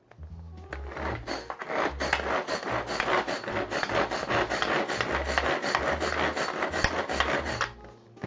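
Hand-pulled pull-cord food chopper being pulled over and over in quick succession, its blades whirring and rasping as they chop and mix tartar sauce (boiled egg, pickles, mayonnaise, mustard). The pulls start about half a second in and stop about a second before the end.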